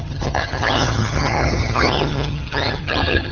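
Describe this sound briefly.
Electric motor of a 1/8-scale FTX DR8 RC truck whining up and down in pitch as it is throttled in bursts, with tyres scrabbling over dirt, roots and dry leaves.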